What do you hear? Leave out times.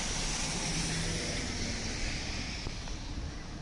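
Steady street noise of traffic on a flooded road, with a low rumble of wind on the microphone.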